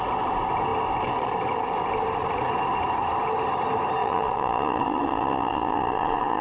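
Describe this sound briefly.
Heng Long 1/16-scale RC T-90 tank running, heard from on board: a loud, steady engine-like drone from the model's drive and sound unit, holding much the same pitch throughout.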